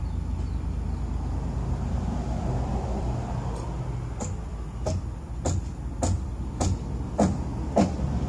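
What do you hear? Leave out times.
Hammer blows on a nail being driven into wooden fence lumber.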